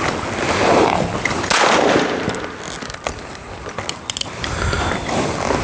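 A single revolver shot about one and a half seconds in: a sharp crack with a short echo after it. A few light clicks follow a couple of seconds later.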